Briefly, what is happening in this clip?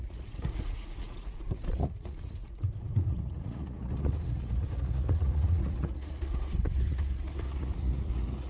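Wind rushing over an action camera's microphone, with the hard-pumped slick tyres of a rigid dirt-jump bike rolling fast over a packed-dirt trail and the bike knocking and rattling over the bumps.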